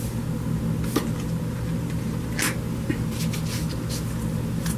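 Tarot cards being handled as one card is drawn from the deck and laid on the table: a few light clicks and one sharp card snap about two and a half seconds in, over a steady low hum.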